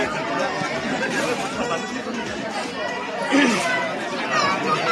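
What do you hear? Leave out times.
Several men talking over one another in lively group chatter, no single voice standing out.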